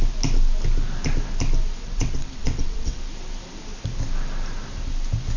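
Light, irregular clicks of a computer keyboard and mouse, a few at a time with gaps between.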